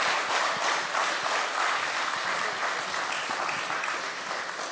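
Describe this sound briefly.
A large roomful of people applauding.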